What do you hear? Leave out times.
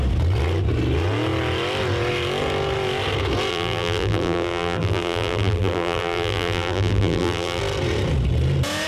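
Rock bouncer's engine revving hard under load, its pitch swinging up and down again and again on a steep wet rock climb.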